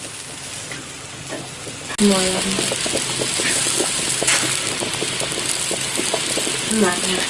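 Chicken and onion slices boiling hard in water in a wide kazan over a wood fire: a steady bubbling hiss that jumps much louder about two seconds in, with a few faint crackles of the fire before that.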